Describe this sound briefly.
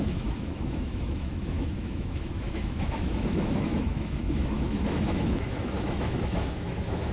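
Steady rumble of a passenger coach of the Sribilah executive-class train running on the rails, heard from inside the carriage, with faint clicking of the wheels over the track.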